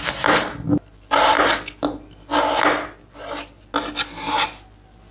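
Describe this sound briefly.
Chef's knife slicing through a peeled raw potato on a wooden end-grain cutting board: each cut is a short rasp of the blade through the potato ending in a sharp knock on the board.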